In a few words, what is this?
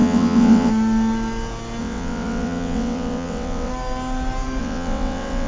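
race car engine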